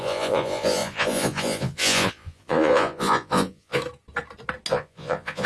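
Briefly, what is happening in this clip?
Close-miked kitchen handling sounds: a rapid run of small clicks, knocks and rubbing as lemons are worked on a wooden cutting board and citrus slices are stacked into a clear plastic container.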